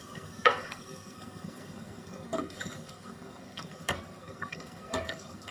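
A steel ladle stirs dal in a stainless steel pot, knocking against the pot a few times with short metallic clinks that ring briefly.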